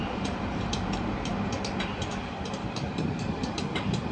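LNER Class 91 electric locomotive standing still, giving off a steady low hum, with scattered light clicks.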